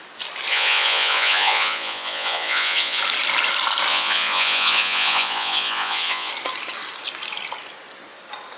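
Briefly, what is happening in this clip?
Cooled soy-sauce brine poured from a jug onto dried pepper leaves in a glass dish.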